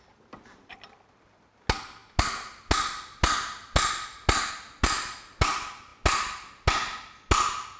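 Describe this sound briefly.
Hammer blows on the steel king pin assembly of a grey Ferguson tractor's front axle, tapping a part down over the king pin's key. A few blows, a short pause.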